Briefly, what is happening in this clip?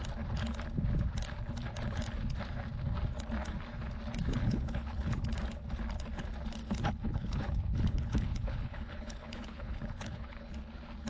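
Mountain bike riding over a rocky gravel road: tyres crunching on loose stones with a steady low rumble, and frequent small rattles and clicks from the bike jolting over the rocks.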